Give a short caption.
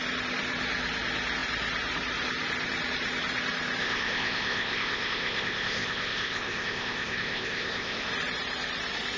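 Band sawmill running steadily, its blade ripping lengthwise through a long teak beam.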